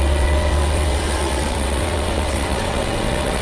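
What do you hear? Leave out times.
Scania CN94UB Omnicity bus's five-cylinder diesel engine thrashing under hard acceleration, heard inside the saloon. Its note climbs slowly, drops back at a gear change and climbs again, over a heavy low rumble.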